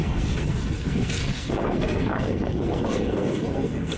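Wind buffeting a handheld camera's microphone, a steady low rumble.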